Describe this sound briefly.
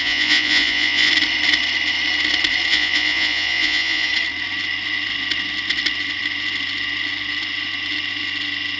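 Turbocharged 1.4 MG K-series four-cylinder engine of a Vision V89 clubmans racing car, heard onboard.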